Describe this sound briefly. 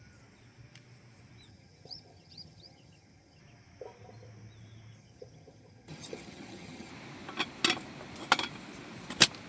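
A quiet stretch.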